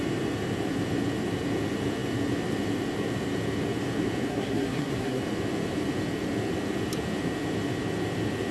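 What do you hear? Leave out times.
Steady mechanical drone of a running fan-type machine in the workshop.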